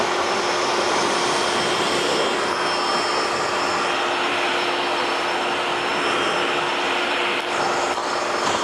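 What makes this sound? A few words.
leaf blower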